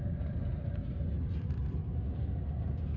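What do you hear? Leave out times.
A steady low rumble with no clear pitch.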